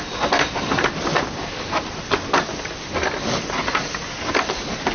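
A calf eating rolled oats out of a plastic bucket: irregular sharp crunches and clicks of its muzzle and teeth in the oats and against the bucket.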